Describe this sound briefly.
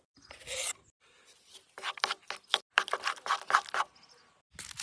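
Close-up food-prep sounds: chopped pickles tipped into a wooden bowl.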